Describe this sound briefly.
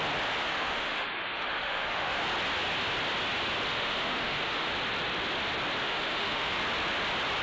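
Propeller aircraft in flight heard close to the propeller: a loud, steady rush of motor, propeller and wind noise.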